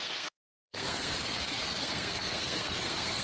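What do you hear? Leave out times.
Rushing floodwater.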